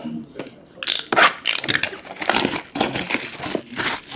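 Plastic wrapping on a Panini Select trading-card box crinkling and tearing as the box is opened, in quick irregular crackles that start about a second in after lighter rustling.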